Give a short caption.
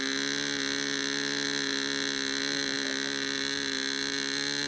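Small glow-plug engine of a radio-controlled model plane running steadily at low revs.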